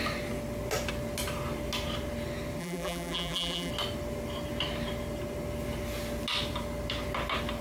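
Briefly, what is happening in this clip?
Hammer tapping a wrist pin through the side service hole of a Subaru flat-four block into the piston.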